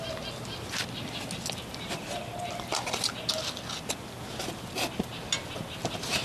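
Soft rustling and scattered light taps of corn tortillas and parchment paper being handled and laid into a cast-iron Dutch oven, with one sharper click about two and a half seconds in.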